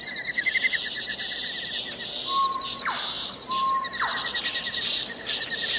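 Insects trilling steadily in a rapid pulsed chorus, with a second, lower pulsed trill. Two short whistled bird calls come about two and a half and four seconds in, each ending in a quick falling note.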